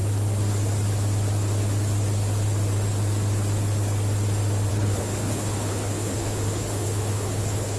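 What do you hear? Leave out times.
Steady drone of a KC-130J tanker's turboprop engines and propellers heard from inside the cabin: a strong, deep hum over a wash of airflow hiss.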